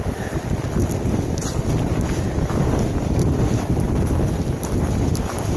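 Wind blowing across the microphone: a steady low rumble.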